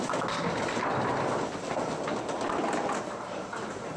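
Candlepin bowling alley din: balls rolling on the wooden lanes, with scattered sharp knocks and clacks of balls and pins. It eases off somewhat toward the end.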